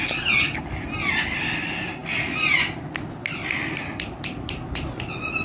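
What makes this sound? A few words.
parakeet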